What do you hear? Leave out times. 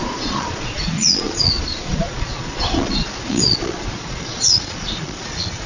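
Small birds chirping in short, scattered high calls.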